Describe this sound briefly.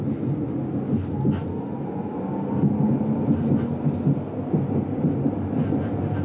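Tram running along a street, heard from inside: a steady low rumble of wheels on rails that grows louder.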